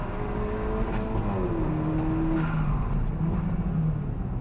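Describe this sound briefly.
Alfa Romeo 4C race car's turbocharged four-cylinder engine heard from inside the cockpit at racing speed, its pitch climbing through the revs and dropping sharply at each gear change, several times over.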